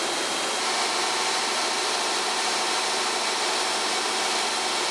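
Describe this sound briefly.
Large water-cooled circular bridge saw cutting a stone block.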